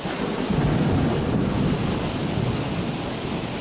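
River water rushing steadily. A low rumble of wind on the microphone swells about a second in and eases after about two seconds.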